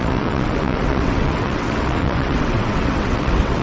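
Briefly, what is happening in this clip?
Fast river current rushing over a shallow, rocky riffle: a steady, loud wash of water noise, with some irregular wind rumble on the microphone.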